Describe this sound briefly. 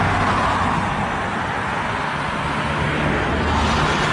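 Road traffic going by: two cars pass in turn, each a swell of tyre and engine noise that rises and fades.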